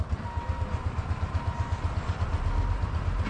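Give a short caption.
Road traffic crossing the tracks: a loaded lorry's diesel engine and other vehicles running.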